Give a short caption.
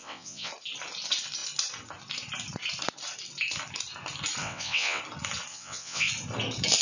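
An egg dropped into hot oil in a freshly seasoned cast iron wok, sizzling with many small pops.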